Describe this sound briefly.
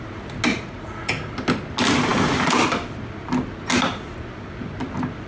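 Cordless drill with a socket extension driving bolts in short bursts, with sharp clicks and rattles of the socket and hardware.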